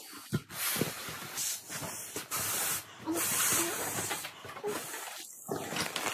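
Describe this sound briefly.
Air hissing out of silver foil balloons as they are pressed flat, with the foil crinkling under the hands.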